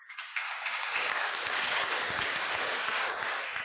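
Audience applauding: many hands clapping together, swelling up within the first half second, holding steady, then dying away just before the end.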